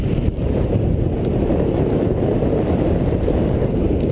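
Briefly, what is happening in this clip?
Steady low rush of airflow buffeting the microphone of a paraglider pilot in flight.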